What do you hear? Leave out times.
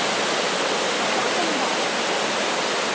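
Waterfall: a large volume of water cascading down over rocks into churning white water, making a loud, steady rush.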